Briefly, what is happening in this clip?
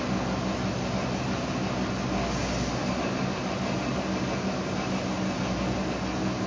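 Heecon transporter, a greenhouse substrate-removal machine, running steadily as it pulls out rockwool slabs and throws them into a container. The sound is a loud, continuous machine noise with a constant hum.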